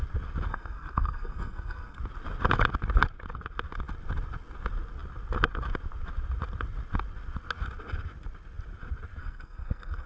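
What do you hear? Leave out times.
Salsa Bucksaw fatbike descending rough dirt singletrack: wind buffeting the handlebar camera's microphone over a steady rumble of fat tyres on the trail, with frequent small rattles and knocks from the bike.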